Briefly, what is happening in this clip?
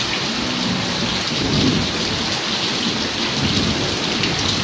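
Steady rain falling.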